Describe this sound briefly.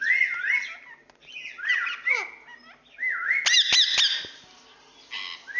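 Parakeets whistling.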